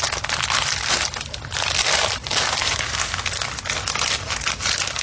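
Clear plastic bag crinkling and rustling with many small crackles as it is handled.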